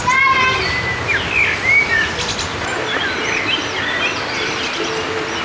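Outdoor woodland ambience with scattered bird chirps and calls over a steady background hiss, busiest in the first second.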